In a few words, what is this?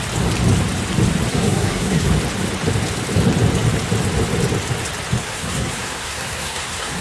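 thunderstorm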